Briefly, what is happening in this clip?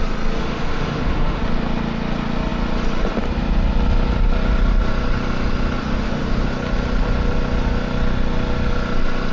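Bajaj Pulsar NS200's single-cylinder engine running steadily, with a low rumble swelling now and then.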